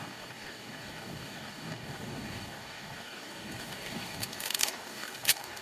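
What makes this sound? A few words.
water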